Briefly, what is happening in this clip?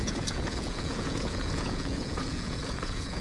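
Mountain bike rolling along a dirt forest singletrack: a steady low rumble of tyres on the trail and wind on the rider-mounted camera's microphone, with occasional clicks and rattles from the bike.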